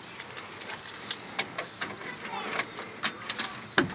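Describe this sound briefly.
Keys jangling on a key ring, with scattered clicks and rattles as the ignition key and the gear shifter are handled in a pickup's cab.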